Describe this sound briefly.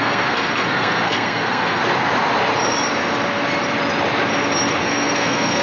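Chicago & North Western passenger train rolling past, a steady rumble and rattle of cars on the rails.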